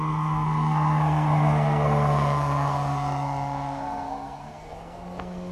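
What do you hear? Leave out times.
3D Hobby Shop 95-inch Extra 330 RC aerobatic plane flying a pass.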